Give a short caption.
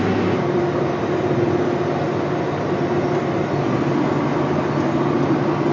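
Tractor running steadily while pulling a planter, heard from inside the cab: an even drone with a steady whine over it.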